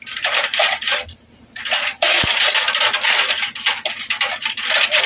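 Chain hoist being worked, its steel chains rattling and clinking in quick succession. The clinking breaks off briefly about a second in, then returns louder after a dull knock.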